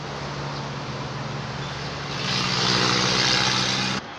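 A motor engine drones steadily with a hiss over it. It grows louder about halfway through, then cuts off suddenly shortly before the end.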